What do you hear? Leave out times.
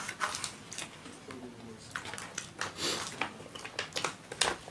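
Close-miked eating sounds: chewing and soft, scattered clicks of rice being eaten and mixed by hand.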